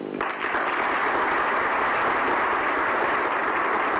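A large crowd applauding. The applause breaks out suddenly about half a second in and holds steady and loud.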